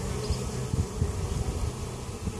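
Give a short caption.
Honey bees buzzing over an open hive, with single bees flying close past so that the buzz swells and bends up and down in pitch again and again.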